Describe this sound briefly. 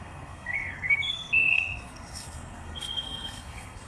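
Small birds chirping.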